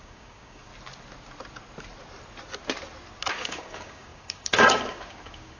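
Footsteps over a debris-strewn floor: scattered light clicks and ticks, with two louder short crunching scrapes about three and a half and five seconds in, the second the loudest.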